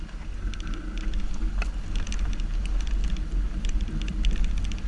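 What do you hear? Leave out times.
Subaru XV driving along a loose dirt track, heard from a camera mounted beside the front wheel: a steady low rumble of tyre and wind noise, with scattered ticks of gravel and grit under the tyre.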